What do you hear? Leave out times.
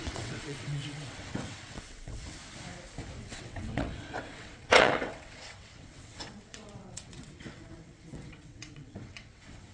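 Plastic clicks and snaps from a fibre-optic fusion splicer as optical fibres are seated and its fibre clamps and lid are closed, with light handling noise between. There are four sharp clicks.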